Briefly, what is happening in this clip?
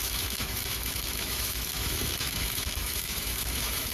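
Stick (SMAW) welding arc on a 7018 electrode, welding a vertical 1-inch steel test coupon.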